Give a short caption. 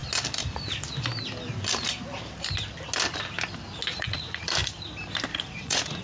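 Snail shells clicking and clattering against metal tongs and the pot as they are dropped one after another into hot water, with small splashes. The clicks are sharp and come at an irregular pace.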